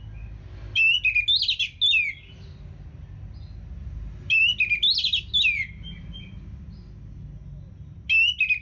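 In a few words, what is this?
thrush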